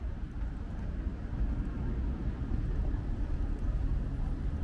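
Steady street traffic noise on wet roads: a continuous deep rumble of engines and tyres with a hiss over it.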